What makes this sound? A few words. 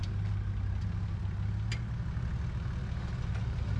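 truck engine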